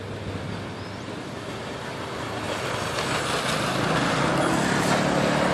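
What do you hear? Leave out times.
Highway traffic passing: a tour bus, cars and motorcycles going by, with engine notes gliding in pitch as vehicles pass.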